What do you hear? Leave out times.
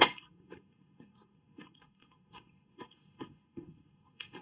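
A person chewing food close to the microphone.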